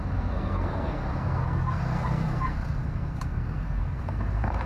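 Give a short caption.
Steady low engine rumble, like motor vehicles running nearby, with a few light clicks and taps over it.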